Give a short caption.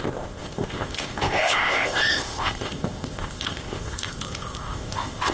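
Close-up mouth sounds of a person biting and chewing a slice of thin-crust pizza, with scattered crisp clicks and crunches.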